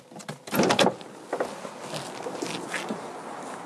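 A car door opening and shutting as someone climbs out, with the loudest clatter about a second in. A steady outdoor background noise follows, with a few small knocks.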